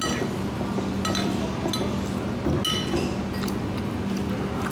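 Tableware clinking: several sharp, ringing clinks, the loudest about three seconds in, over a steady low hum.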